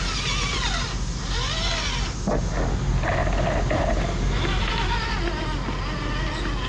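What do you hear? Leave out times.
A Traxxas TRX-4 RC crawler's electric motor and geartrain whining, the pitch rising and falling again and again as the throttle is worked while it crawls over rocks.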